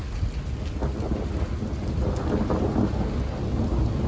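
Thunder rumbling from a passing severe thunderstorm, swelling about two seconds in, over a steady low rushing noise.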